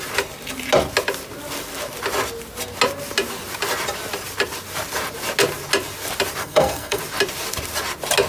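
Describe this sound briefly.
A T30 Torx bit locked in a pair of grips clicks and scrapes against metal as it is worked a little at a time to crack loose a tandem pump mounting bolt. The clicks and knocks come at irregular intervals, and a few are sharper and louder than the rest.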